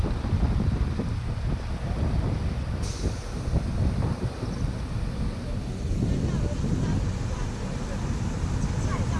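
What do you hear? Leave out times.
Wind buffeting the camera's microphone: a loud, gusting low rumble that rises and falls unevenly.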